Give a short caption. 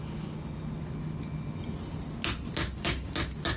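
Hammer striking a steel mason's chisel held in a scored line on a concrete paver, cutting the stone.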